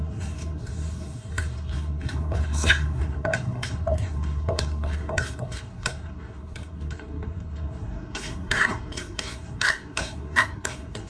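Papaya salad being pounded and mixed in a large mortar: a wooden pestle and a spoon knocking and clicking against the mortar in a quick, irregular series, with the loudest knocks near the end.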